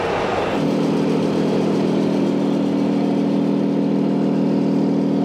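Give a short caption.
Engine-sound module of a 1:14 scale RC Scania truck, playing a steady diesel engine running sound through its speaker.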